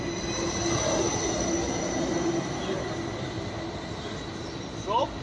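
Swiss SBB double-deck electric train at a station platform: a steady hum with thin, high whining tones. A brief rising voice is heard near the end.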